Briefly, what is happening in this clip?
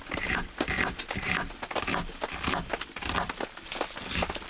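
Kitchen knife tapping and scraping chopped tomatoes and onions across a wooden cutting board and into a baking tray: a run of irregular knocks and scrapes.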